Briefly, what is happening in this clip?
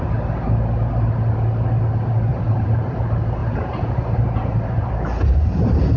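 Kintetsu 6020-series electric train running, heard from behind the driver's cab: a steady low motor hum over rolling rumble from the rails.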